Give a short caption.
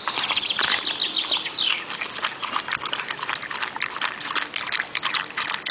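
A dog lapping water from the shallow plastic trough of a travel water bottle: quick, repeated wet laps of the tongue.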